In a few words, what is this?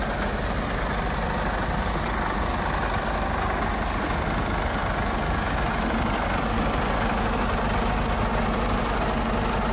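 truck engine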